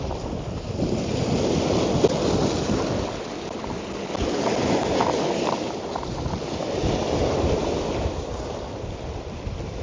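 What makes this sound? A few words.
waves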